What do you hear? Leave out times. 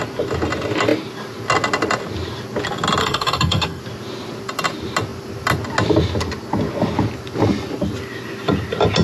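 Unpowered drill press turned slowly by hand, its bit cutting into a cast-iron engine block.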